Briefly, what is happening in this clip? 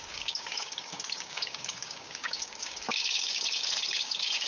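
Eggs frying in hot oil in a metal wok.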